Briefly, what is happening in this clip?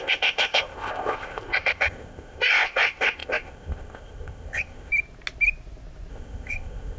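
A double-reeded blue-winged teal duck call, Haydel's BB-10 Big Blue, blown in two loud, rapid runs of quacking notes.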